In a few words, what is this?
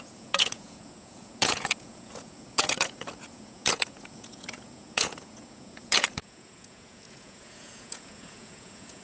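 mussel shells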